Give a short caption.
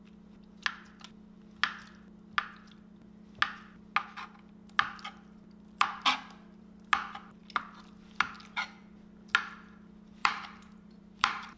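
A crinkle-cut knife slicing through blocks of acorn jelly (dotorimuk) and knocking on an Epicurean cutting board.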